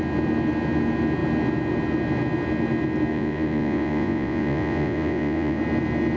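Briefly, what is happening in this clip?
Steady cabin drone of a Boeing 737-800 in flight, heard from a window seat over the wing: the CFM56-7B turbofans' hum with a few steady tones over the rush of airflow, unchanging throughout.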